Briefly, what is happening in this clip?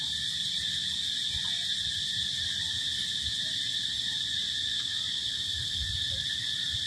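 Steady chorus of insects: an even, high-pitched drone with a fainter lower band, never breaking, with a few faint clicks.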